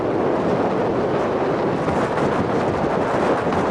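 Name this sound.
wind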